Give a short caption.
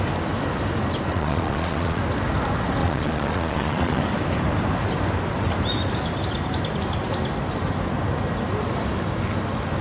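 Small birds chirping.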